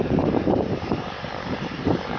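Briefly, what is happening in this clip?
De Havilland Canada DHC-6-300 Twin Otter's two PT6A turboprop engines and propellers at takeoff power during the takeoff roll. The loudness surges and falls back unevenly.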